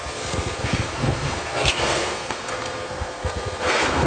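Rushing, rumbling noise on the microphone, like breath or wind blowing across it, with a short crackle about two seconds in.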